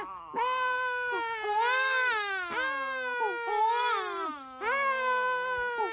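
An infant crying hard: a run of loud wails, each rising and then falling away in pitch, with short catches of breath between them.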